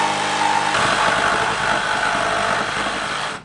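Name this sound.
reciprocating saw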